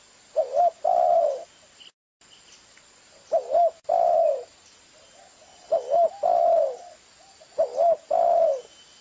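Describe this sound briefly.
Spotted dove (tekukur) cooing.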